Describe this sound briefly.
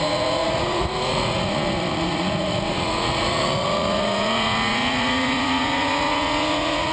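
Racing superbike engine heard from an onboard camera at track speed.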